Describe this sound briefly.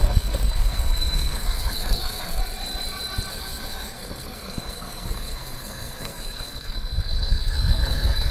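CEN Reeper RC monster truck's brushless electric motor running on 6S LiPo power, a whine that rises in pitch with the throttle, over a steady low rumble from the tyres on pavement.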